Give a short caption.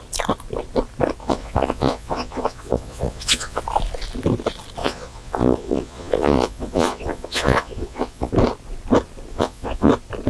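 A person biting and chewing a soft, cream-topped soufflé dessert, with a dense run of quick mouth clicks and smacks.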